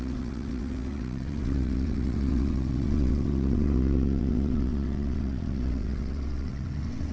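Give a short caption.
Suzuki GSX-R1000's inline-four engine running at idle, a steady low hum throughout.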